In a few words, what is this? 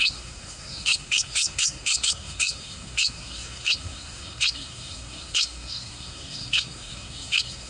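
bulbul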